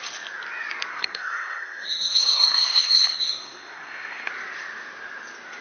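Crows cawing repeatedly in the background, with a few faint clicks. About two seconds in, a high, steady shrill note sounds for about a second and a half; it is the loudest thing heard.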